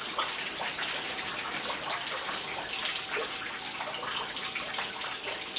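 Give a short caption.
Indoor rock-wall water fountain: a thin stream of water pouring from a ceramic pot into a shallow pool, with water trickling down the rocks, making a steady splashing.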